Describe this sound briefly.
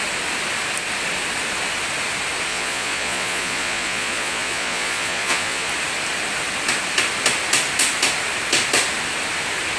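Steady rush of river water.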